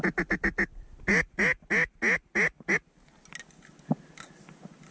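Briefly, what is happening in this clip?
Duck quacking in mallard style.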